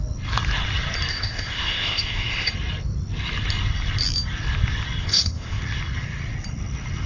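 Spinning reel being cranked steadily to bring in a hooked largemouth bass, its gears and line whirring, over a steady low rumble. Two short sharp sounds come about a second apart near the middle.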